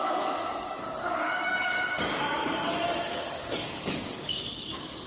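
Badminton rally sounds: about five sharp cracks of rackets hitting shuttlecocks in the second half, with sneakers squeaking on the court floor in the first half.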